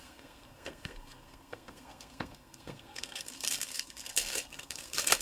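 Hands opening a sealed trading-card box: a few soft taps and clicks of cardboard, then about two seconds of crinkling and tearing of the wrapping near the end.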